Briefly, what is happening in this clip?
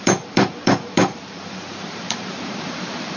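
Metal hammer striking a hole punch through a leather saddle billet on a poly punching pad.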